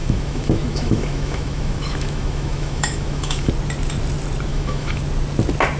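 Bare fingers mixing rice and pork curry on a plate: soft squishing of the food with scattered light clicks as fingers and nails touch the plate, over a low steady hum.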